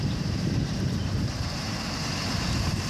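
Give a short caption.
Box delivery truck's engine idling, with wind buffeting the microphone.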